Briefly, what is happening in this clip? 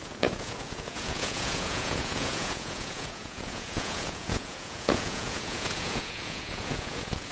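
Fireworks display going off.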